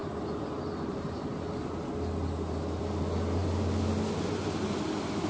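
Diesel engine of a loaded Hino 500 dump truck pulling uphill: a steady low drone that grows louder about two seconds in as the truck nears, over a hiss of tyres on the wet road.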